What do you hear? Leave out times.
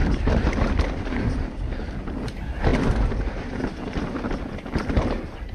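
Wind rushing over the microphone with the rolling noise, knocks and rattles of a mountain bike riding fast down a dirt trail, surging and easing with speed.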